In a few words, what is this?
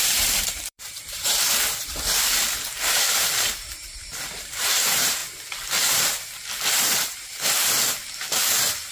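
woodworking hand tool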